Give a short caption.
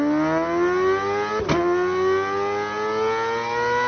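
Vehicle engine accelerating.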